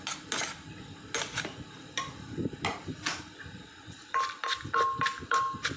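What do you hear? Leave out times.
Wooden pestle knocking and scraping irregularly in a clay mortar as dried chillies, garlic and tomato are pounded for papaya-style salad, with seasonings poured in along the way.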